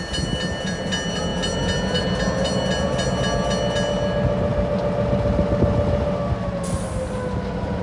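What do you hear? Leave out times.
Great Northern F7 diesel locomotive running.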